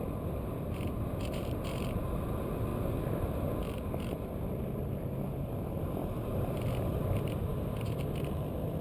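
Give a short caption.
Steady wind rush over an onboard camera on a Radian RC glider in flight, with the faint, even hum of its electric motor and spinning propeller underneath.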